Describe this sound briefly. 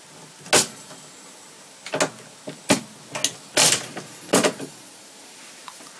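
Scattered sharp clicks and knocks of plastic and metal as shotshell hulls and parts are handled on a MEC Junior Mk V shotshell reloading press.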